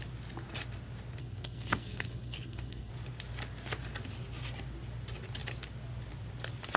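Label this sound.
trading cards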